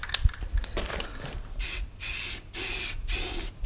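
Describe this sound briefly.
Aerosol spray-paint can hissing in many short bursts with brief gaps between, as it is sprayed onto a steel attachment.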